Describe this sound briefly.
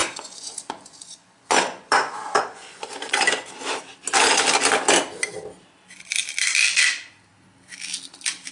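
Plastic toy fruit pieces knocking together and rubbing as they are rummaged in and lifted out of a plastic bowl, in irregular bursts of clatter with short quiet gaps.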